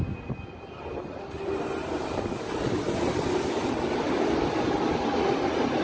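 Berlin U-Bahn train pulling into an underground station platform; its running noise grows steadily louder from about half a second in as the train enters.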